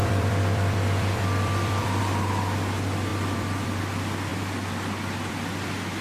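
A deep, steady low drone from the film's score, which comes in suddenly just before and slowly fades away, over faint outdoor wind noise.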